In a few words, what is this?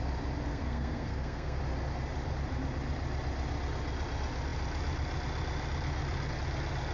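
van engine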